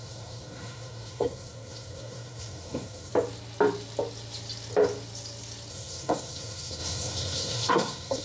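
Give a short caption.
Chopped garlic sizzling as it sautés in melted butter in an aluminium pot. A wooden spoon knocks and scrapes against the pot and plate many times at irregular moments as the garlic is scraped in and stirred.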